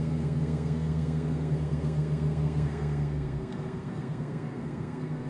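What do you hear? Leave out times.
Car engine and road noise heard from inside the cabin while driving slowly.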